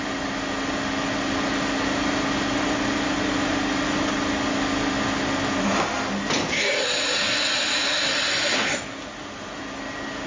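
Heckler & Koch BA 40 vertical machining center running with a steady hum. About six and a half seconds in there is a click, then a loud hiss for about two seconds that cuts off suddenly.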